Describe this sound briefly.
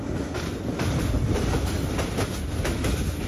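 SE9 passenger train running.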